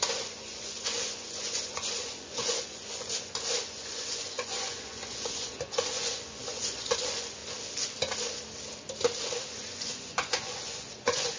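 Dry fried poha flakes and peanuts being tossed and mixed by hand and with a steel skimmer on a steel plate: crisp crunchy rustling with a metal scrape and clink on the plate about once a second.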